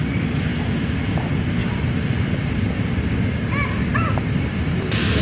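Birds chirping and calling, a few short arched calls about four seconds in, over a steady low rumble.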